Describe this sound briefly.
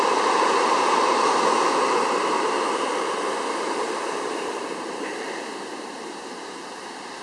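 Ocean surf breaking and washing up a sandy, pebbly beach.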